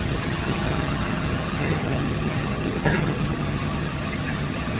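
Inside a streetcar while it runs: a steady low rumble of motor and wheels, with a few short knocks about two and three seconds in and again near the end.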